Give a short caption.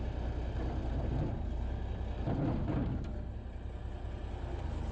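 Komatsu D41A bulldozer's diesel engine running steadily while its rear winch lifts the back of the truck off the ground.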